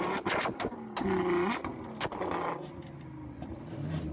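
Nissan GT-R R35's twin-turbo V6 revved in short blips, with sharp exhaust pops and cracks between them. It drops back to a quieter idle a little after halfway, with a small rev near the end.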